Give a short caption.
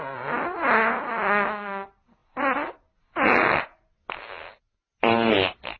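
A string of about ten fart sounds one after another with short gaps between them, mostly short.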